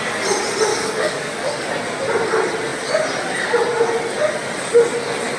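Dogs barking and yipping in short calls over a background of crowd chatter, the loudest bark about four and a half seconds in.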